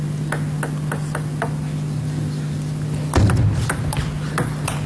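A table tennis ball is bounced on the table five times before a serve. About three seconds in comes a loud thump, then a short rally of sharp ball clicks off bats and table, over a steady low hum.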